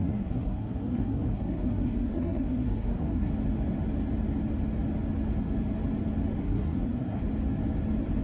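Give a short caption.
Steady in-cabin noise of an Airbus A320 airliner descending on approach: rushing airflow and engine noise with a constant low hum.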